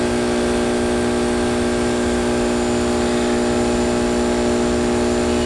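A machine running: a steady, unchanging hum holding one pitch with several overtones.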